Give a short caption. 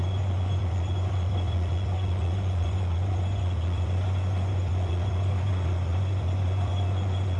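Truck-mounted borewell drilling rig running while it drills: a loud, steady machine drone with a strong low hum that holds even throughout, as muddy water flushes up out of the bore.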